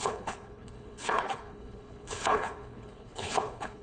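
Chef's knife slicing a red onion on a plastic cutting board: four unhurried cuts about a second apart, each ending in a sharp knock of the blade on the board followed by a lighter tap.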